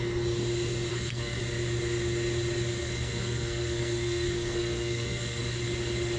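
A steady mechanical hum with a constant whine over it, and a single sharp click about one and a half seconds in.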